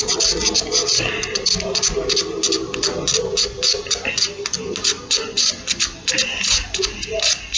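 A stick of soft chalk pastel being scraped by hand into powder, in quick, repeated scratchy strokes, several a second.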